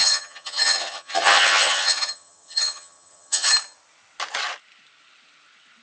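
Glassware clinking: four short clinks, each with a bright ringing tone, and a longer scraping rustle about one and a half seconds in. Then it falls quiet.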